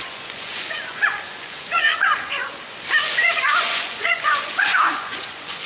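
German shepherd whining and yipping in a run of short, high calls that bend up and down, with footsteps crunching through dry leaves.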